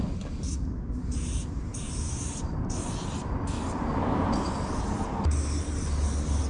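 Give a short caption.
Aerosol spray-paint can hissing in long bursts with short breaks as a white fill is sprayed on, over a low rumble.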